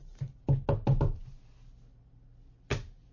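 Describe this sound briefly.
Trading cards being handled and set down on a desk.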